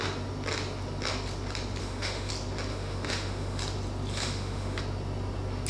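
A person chewing crunchy food with the mouth closed, close to the microphone: crisp crunches about twice a second. The crunch points to the fried skin of crispy pata (deep-fried pork knuckle) being chewed.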